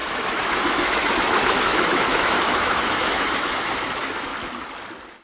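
Splashing, rushing water of pool bubblers, a steady sound that swells in, then tapers off and stops shortly before the end.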